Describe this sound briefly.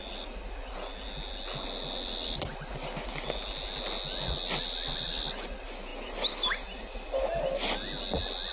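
Night insect chorus of crickets and other insects: a steady high, finely pulsing chirring.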